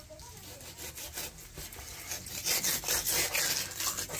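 Knife sawing and scraping along the skin of a largemouth bass fillet on a cutting board as the skin is cut away, a run of rasping strokes that grow louder in the second half.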